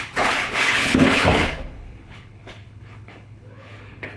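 Cardboard shipping box scraping and rubbing as it is lifted off a packed bicycle, loud for about two seconds. Then a few quieter knocks and rustles follow.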